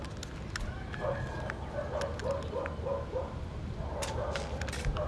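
A run of short animal calls repeating a few times a second, with sharp plastic clicks as a toy stunt ATV is turned over in the hands.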